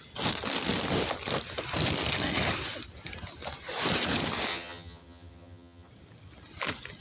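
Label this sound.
plastic bag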